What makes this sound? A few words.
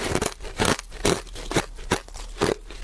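ice chewing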